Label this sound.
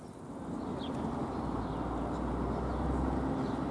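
vehicle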